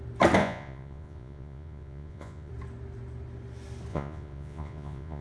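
Valve body of a 45RFE automatic transmission being worked loose and lifted from the case: one sharp metal knock just under half a second in, another about halfway through, and a few light clicks near the end, over a steady low hum.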